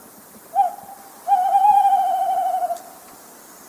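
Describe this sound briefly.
Tawny owl hooting.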